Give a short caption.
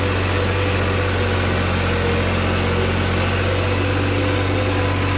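New Holland 3630 tractor's three-cylinder diesel engine running steadily while pulling a harrow, heard from the driver's seat.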